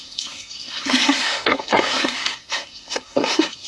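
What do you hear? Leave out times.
Hands working at a plastic bucket sunk in the ground and the rice bait in it.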